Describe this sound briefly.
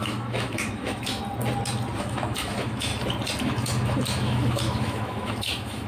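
Close-up eating sounds of rice and chicken curry eaten by hand: fingers squishing and mixing the wet rice, chewing and many small wet mouth clicks and smacks.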